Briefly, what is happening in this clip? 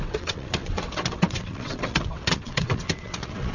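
Pea-sized hail and rain pelting a car's roof and windshield, heard from inside the cabin: a dense, steady clatter of countless small impacts.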